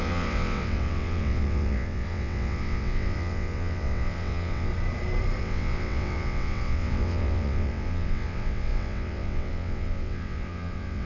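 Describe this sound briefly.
ATV engine running under way, heard from the machine being ridden.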